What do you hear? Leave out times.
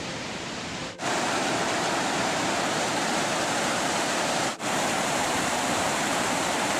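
Steady rushing of a waterfall and a creek's white-water rapids, broken by short cuts between clips.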